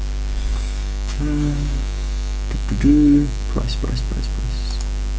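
Steady electrical mains hum on the microphone. A man's voice hums twice briefly, about a second in and again about two and a half seconds in, and a few light computer-mouse clicks sound near the middle.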